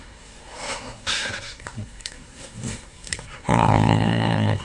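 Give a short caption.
American Staffordshire terrier growling in play.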